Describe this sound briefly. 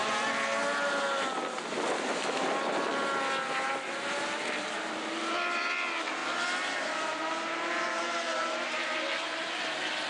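Racing motorcycles passing at speed in a pack, their engines howling, the pitch rising and falling as each bike goes by and shifts gear.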